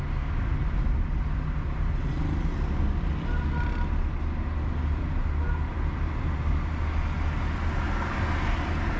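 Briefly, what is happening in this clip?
Steady low rumble of a car driving through city traffic.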